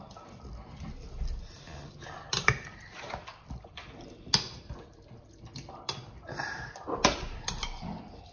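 Metal spoon stirring and pressing chopped vegetables down in vinegar inside a large glass jar: liquid sloshing and dripping, with sharp clinks of the spoon against the glass now and then.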